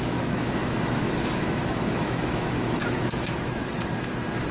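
Steady low machinery hum and hiss, with a few light clicks of handling about three seconds in.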